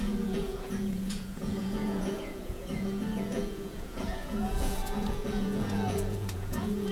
Birds and people getting ready in the morning in a small mountain village. Recording with Zoom H5.
Ghandruk, Nepal